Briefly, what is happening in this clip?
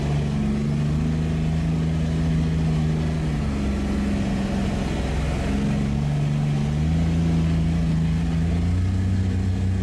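All-terrain utility vehicle's engine running under way, heard from inside the cab. Its drone steps up and down in pitch a few times as the throttle changes.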